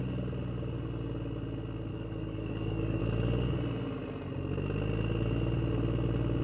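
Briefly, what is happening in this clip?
Toy vehicle engine sounds running with no speech.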